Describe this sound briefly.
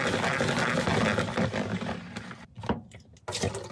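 Sharp knocks and taps of kitchenware on a countertop.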